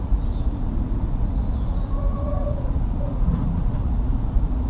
3 minute recording of my back garden recorded on a Yamaha Pocketrak
Solihull, UK, 13 August